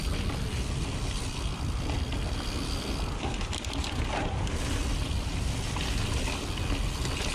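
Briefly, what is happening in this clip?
Mountain bike descending a rocky dirt trail: tyres rolling over dirt and rock, the bike rattling and knocking over bumps, and wind rushing on the microphone.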